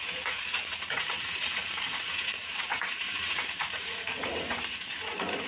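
Onions, green chillies and garlic sizzling in oil in a steel pan while a spatula stirs them, with a steady hiss and frequent scrapes and taps of the spatula against the pan.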